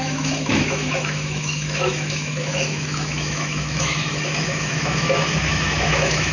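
Aquarium water splashing and trickling over the steady low hum of the tank's pump, with one sharp knock about half a second in.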